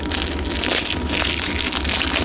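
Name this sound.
gloved hands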